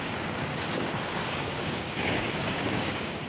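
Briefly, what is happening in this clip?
Steady rustling hiss: a plastic tarp being dragged and spread over cut rice straw, with wind on the microphone.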